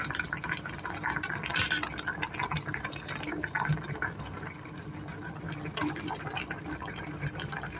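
Pork sinigang broth heating in an aluminium pot, bubbling and ticking faintly as it comes up to a simmer, with a spoon clinking against the pot a few times. A faint steady hum sits underneath.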